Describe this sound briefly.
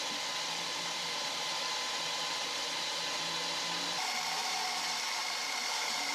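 Mini milling machine running.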